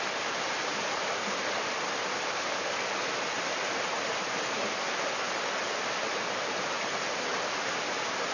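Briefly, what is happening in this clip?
Rocky stream flowing: a steady, even rush of water with no breaks.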